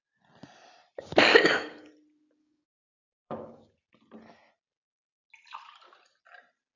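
Close-miked eating sounds: wet chewing, smacking and slurping in short separate bursts, with one loud burst about a second in.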